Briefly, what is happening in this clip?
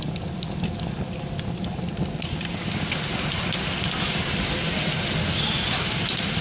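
Marinated chicken frying in a pan over a wood fire: scattered crackles and pops over a low steady rumble.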